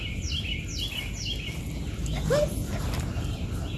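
A bird singing outdoors: a run of short, falling chirps repeated four or five times in the first second and a half, over a steady low background rumble. A brief rising squeak comes about two and a half seconds in.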